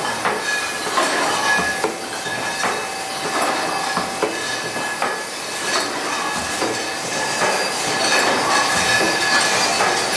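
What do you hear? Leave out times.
Wine bottling line running: glass wine bottles clinking and rattling against each other as they ride a steel conveyor, over a steady high-pitched machine whine.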